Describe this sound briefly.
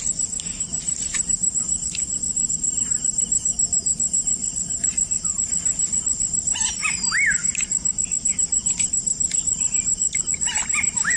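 Insects trilling in a steady, high, rapidly pulsing chorus.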